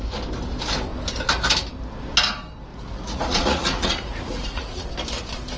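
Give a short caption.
Thin sheet-metal grille panels on an Oliver Super 55 tractor clanking and rattling as they are pried loose with a screwdriver and lifted off, in a series of irregular sharp metallic knocks. A steady low hum runs underneath.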